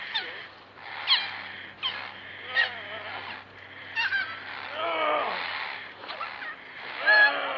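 Small puppy yelping and squealing in a series of short, high cries that fall in pitch, over a steady hiss.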